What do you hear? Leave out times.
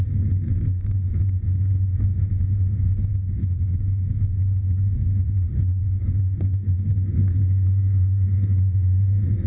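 Steady low rumble of wind and rolling noise on a camera carried on a moving cross bike.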